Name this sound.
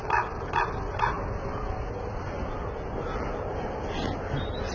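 animal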